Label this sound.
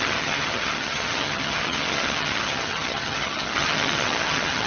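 rain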